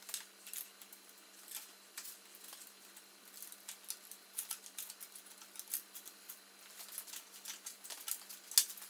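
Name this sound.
bicycle parts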